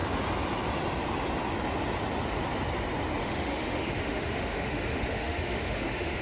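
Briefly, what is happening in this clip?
Steady rumbling road noise of a moving vehicle, heard from inside the cabin.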